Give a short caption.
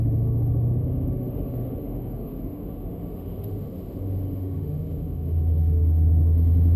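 BMW Z8's V8 engine running at a steady road pace under way, heard from inside the car.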